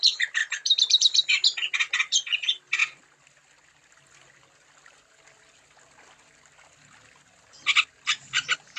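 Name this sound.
songbird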